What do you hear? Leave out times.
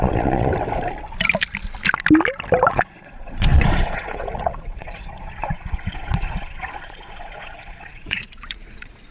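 Underwater water noise heard through a submerged action camera.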